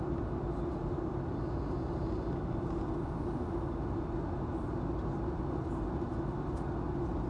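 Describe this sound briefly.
Jet airliner cabin noise beside the turbofan engine on descent: a loud, even rush of engine and airflow with a steady low hum running under it.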